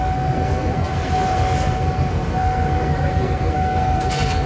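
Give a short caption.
Car engine idling, a steady low rumble heard from inside the cabin, with a thin steady whine throughout.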